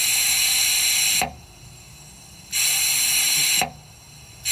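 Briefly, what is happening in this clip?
Shop air hissing out through the IPR valve of a Ford 6.0L Power Stroke's high-pressure oil pump whenever its solenoid is released. Each hiss is cut off by a click as 12 volts is applied to the solenoid, which closes the air's bleed path.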